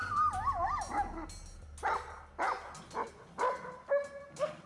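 Two male livestock guardian dogs vocalising in a rank confrontation that is about to become a fight: a wavering, falling whine about a second long at the start, then a string of about six short yelps roughly every half second.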